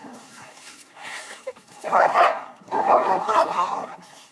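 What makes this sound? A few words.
dog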